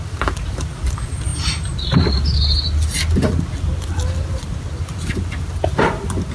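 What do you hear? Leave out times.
Hens calling.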